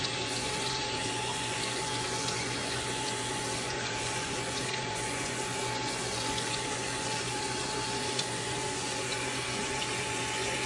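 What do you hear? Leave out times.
Bathroom sink faucet running steadily, its water pouring over a soapy kitten and the hands washing it in the basin, with a thin steady tone under the splashing.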